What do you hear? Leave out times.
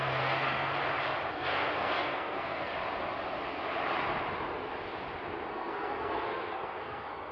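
ATR 72 twin-turboprop airliner's engines and propellers running as it rolls along the runway past the microphone.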